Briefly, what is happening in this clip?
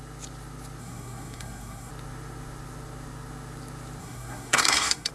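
Small plastic puzzle-cube pieces handled in the fingers.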